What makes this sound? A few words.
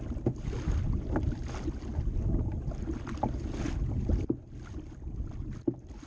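water on kayak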